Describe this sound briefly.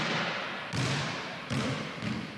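Basketball bouncing on a hardwood gym floor.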